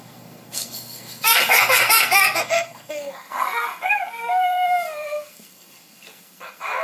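A baby about 11 months old vocalizing: a loud, high-pitched squealing burst about one and a half seconds in, then several drawn-out calls that slide down in pitch.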